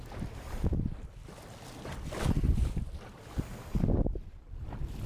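Wind buffeting the microphone in gusts, swelling several times, with water rushing along the hull of a small sailboat under sail.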